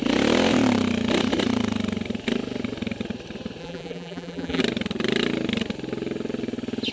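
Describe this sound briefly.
Quad bike (ATV) engine: a quiet, even idle.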